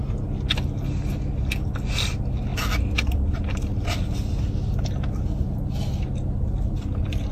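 Someone chewing and crunching food close to the microphone: irregular crackly bites and scrapes over a steady low hum.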